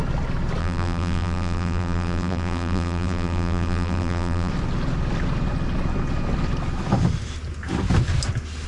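Small fishing boat's engine running steadily, then dropping to a lower, quieter hum about six and a half seconds in, with a few knocks near the end.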